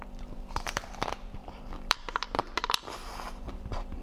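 Bites into the hard green shell of a frozen bar on a stick: a string of sharp cracks and crunches as the frozen coating breaks off in pieces, most of them in the second half.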